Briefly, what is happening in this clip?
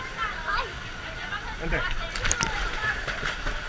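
Pool water sloshing and lapping right at a waterproof action camera riding half-submerged at the surface.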